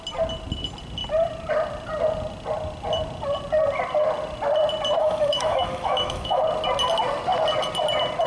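Beagles baying in quick repeated calls while running a rabbit's scent trail, the voices growing louder from about three and a half seconds in as the hounds come closer.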